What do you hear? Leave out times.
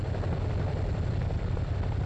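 Royal Air Force Boeing CH-47 Chinook twin-turbine tandem-rotor helicopter hovering with an underslung load on its hook. The rotor beat and turbine noise are loud and steady.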